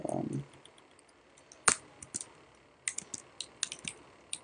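Computer keyboard keys tapped in short, irregular runs: a single sharp keystroke about two seconds in, then a quick cluster of taps a little after three seconds.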